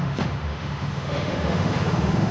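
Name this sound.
gas torch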